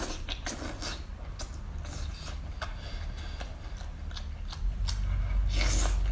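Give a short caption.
Close-miked eating sounds: chewing and biting food off a skewer, heard as many small crackling clicks over a steady low hum.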